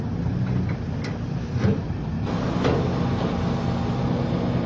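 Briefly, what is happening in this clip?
Diesel engines of an Isuzu dump truck and a Volvo EC210B excavator running steadily at a worksite, with scattered clanks and knocks.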